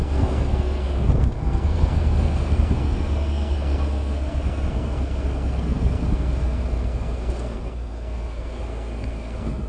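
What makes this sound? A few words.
motorcycle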